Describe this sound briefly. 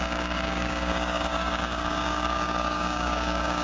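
A custom-built 15-inch RE Audio Destroyer subwoofer, run free-air straight off a wall socket, buzzing a loud, steady mains hum as its cone is driven hard.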